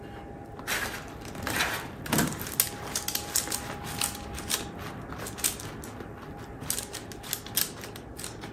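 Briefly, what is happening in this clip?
Raw aubergine cubes tossed and turned by hand on a parchment-lined baking tray.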